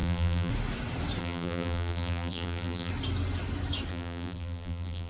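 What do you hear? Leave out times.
Panasonic top-load inverter washing machine's tub turning with a wet load and coasting down.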